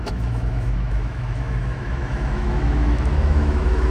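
A low, steady rumble inside a car cabin, with a faint hum that grows slightly louder toward the end.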